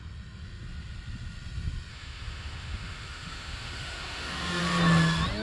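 Electric motor and propeller of an RC model plane, an E-flite Carbon Z Cessna 150T, growing louder as it makes a low, close pass. The whine peaks and drops in pitch about four and a half seconds in, over a steady wind rumble on the microphone.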